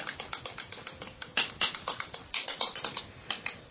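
Spoon stirring thick, foamy shaving-cream slime mixture in a bowl, ticking quickly against the bowl's side at several clicks a second, with a short pause near the end.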